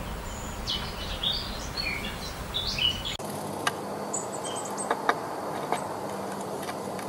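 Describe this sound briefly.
Small songbirds chirping and calling.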